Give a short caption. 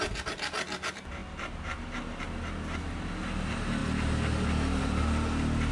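Sandpaper worked by hand over the flaking old paint of a turned wooden cot post, in fast back-and-forth rasping strokes.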